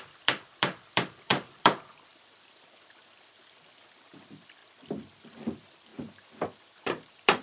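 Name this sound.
hammer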